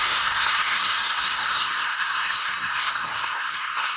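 Chicken and potato pieces sizzling in a hot cast-iron skillet, a steady hiss, with light clinks of metal tongs against the pan as the pieces are turned.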